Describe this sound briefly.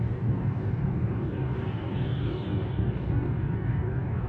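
Steady low rumble of road and engine noise inside a moving car's cabin on a wet highway.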